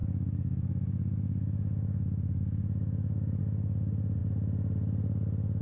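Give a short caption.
Yamaha MT-07's parallel-twin engine running steadily under way on the move.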